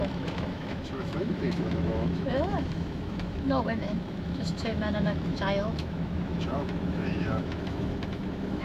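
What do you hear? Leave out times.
Motorhome engine and road noise heard from inside the cab while driving: a steady low drone.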